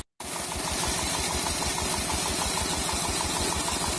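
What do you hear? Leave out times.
Dompeng 16 hp single-cylinder diesel engine running steadily and easily as it drives a 6-inch centrifugal irrigation pump, with the pump's outlet jet of water gushing and splashing.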